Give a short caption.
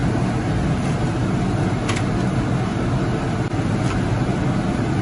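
Steady background noise with a low hum, with a few faint crisp snips as kitchen scissors cut through crispy fried chicken.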